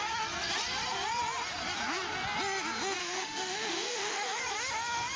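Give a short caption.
Several 1/8-scale nitro off-road RC buggies and truggies racing, their small two-stroke glow engines revving up and easing off over one another in a constantly wavering whine.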